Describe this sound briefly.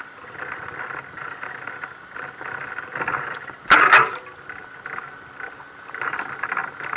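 Constant rattling and clattering as an off-road vehicle jolts along a rough dirt track.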